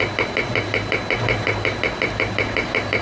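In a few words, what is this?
RF meter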